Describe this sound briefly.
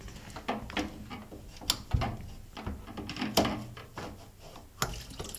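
Irregular clicks, taps and scrapes of metal slip-joint pliers gripping and working a spring hose clamp inside a washing machine, knocking against the clamp, hose and sheet-metal frame.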